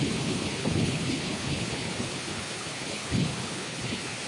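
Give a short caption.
Nor'wester thunderstorm: steady rain hiss under heavy wind gusts thrashing the trees.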